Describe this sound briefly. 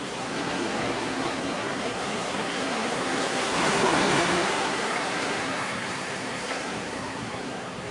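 Ocean surf breaking and washing up a pebble-and-rock shore.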